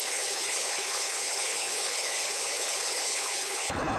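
Steady hissing noise with a faint, thin steady tone in it; just before the end it changes abruptly to a fuller, deeper rushing noise.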